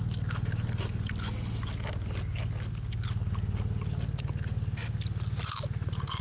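Close-miked eating: people biting and chewing blood cockles and spicy green papaya salad, with many small clicks and crunches and a sharper click about five and a half seconds in, over a steady low rumble.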